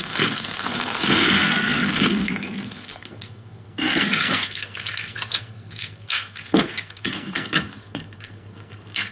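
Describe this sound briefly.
Unboxing a Plarail toy train: a cardboard box and the clear plastic wrapping around the train's cars are handled and pulled open. Scattered clicks and scrapes throughout.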